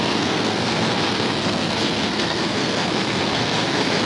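Steady engine-room background noise: an even, hissing rush with no distinct beats, knocks or tones.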